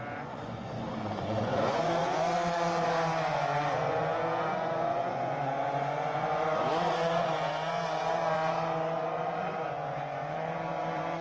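Two-stroke 115 cc road-racing motorcycles running at high revs through a corner. Several engines overlap, their pitch falling and rising as the riders slow and change gear. Near the end one engine's pitch climbs steadily as it accelerates away.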